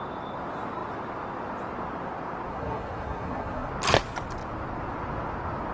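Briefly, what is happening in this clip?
WE MP5 SD6 gas blowback airsoft gun fired semi-automatic: seven single shots, each a sharp crack of the gas charge and the cycling bolt.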